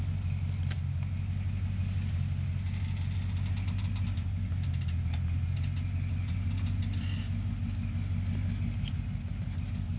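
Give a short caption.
Early Ford Bronco engine running at crawling speed while the truck climbs over rocks.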